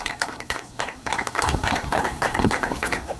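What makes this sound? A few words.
clapping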